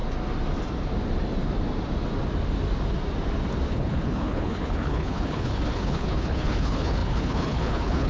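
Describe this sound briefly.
Steady outdoor background noise with wind rumbling on the microphone.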